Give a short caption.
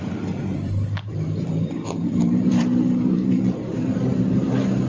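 A motor vehicle engine running and revving up, with a few sharp clicks of paper banknotes being handled.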